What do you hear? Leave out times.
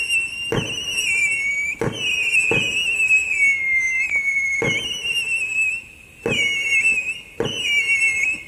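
Winda 'Sexy Sisters' 16-shot consumer fireworks cake firing.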